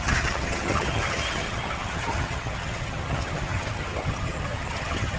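Muddy floodwater lapping and sloshing in a flooded street, with gusts of wind buffeting the microphone, strongest near the start.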